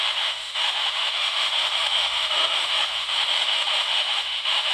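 Spirit box sweeping through radio frequencies, giving a steady hiss of static with brief dropouts about half a second in and near the end.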